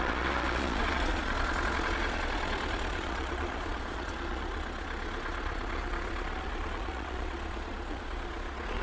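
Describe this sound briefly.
Belarus T-40 tractor's air-cooled diesel engine running steadily, growing slowly fainter as the tractor moves off through the snow.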